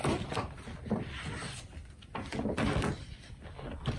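Paper and cardboard rustling and knocking as items in a box are shuffled and handled, with one louder knock almost three seconds in.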